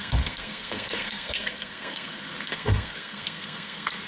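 Milk-powder dough balls deep-frying in hot oil with a steady sizzle, and a few light knocks of a utensil against the pan as they are turned.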